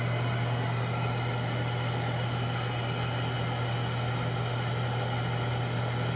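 Steady drone of running shop machinery: a strong low hum with an even hiss over it, unchanging throughout.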